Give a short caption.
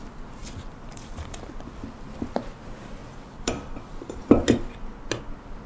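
A metal spoon and a fine-mesh metal sieve clink and tap against a glass jar and a glass bowl as cocoa powder is scooped and sifted. The light taps come irregularly.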